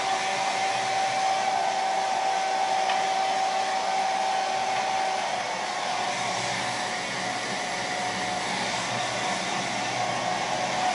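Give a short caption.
Handheld hair dryer running steadily as it blows on hair, a rush of air with a steady motor whine.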